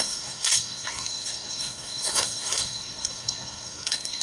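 Steady high-pitched chorus of night insects in wet forest, with a few scattered sharp clicks, the sharpest about half a second in.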